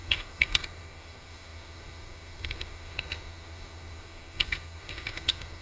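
Typing on a computer keyboard: short, irregular runs of key taps with pauses between, a few early on, a sparse few midway and a denser run near the end. A steady low hum sits underneath.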